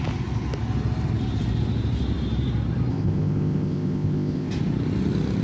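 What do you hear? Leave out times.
Street traffic: a steady low rumble of passing vehicles.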